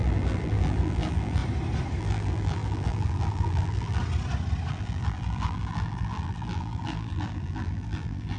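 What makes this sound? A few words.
train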